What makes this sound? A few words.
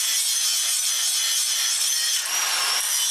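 angle grinder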